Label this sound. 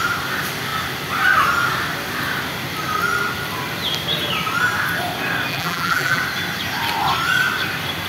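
bird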